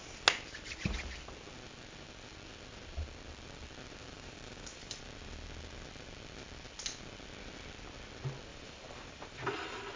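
Scattered handling noises as equipment and furniture are moved about: a sharp click under half a second in, a few clicks with a dull knock just after, and softer knocks and clicks later.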